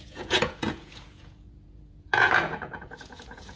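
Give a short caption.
A head of Nordice crisphead lettuce being cut from a white plastic hydroponic channel with a knife and lifted out. Crisp leaves rustle and crinkle.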